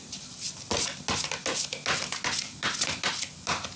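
Tarot cards being shuffled by hand: a faint, irregular run of quick card snaps and clicks.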